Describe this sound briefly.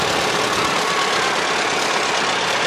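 Antique Farmall tractor engine running steadily as the tractor drives slowly past.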